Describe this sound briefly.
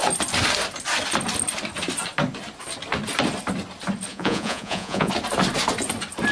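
A dog scrambling on a wooden deck after small bouncing balls: a dense, uneven run of quick clicks and knocks.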